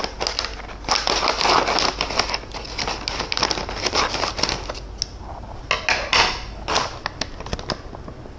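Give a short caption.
Stiff plastic food pouch crinkling and crackling as it is handled and cut open across the top with scissors.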